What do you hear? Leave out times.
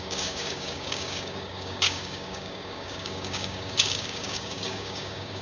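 Thin Bible pages being leafed through, with faint rustling and a few crisp page flicks, over a steady low hum.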